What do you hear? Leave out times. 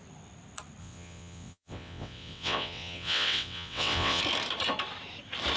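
Royal Enfield Bullet 500's single-cylinder four-stroke engine being kick-started cold.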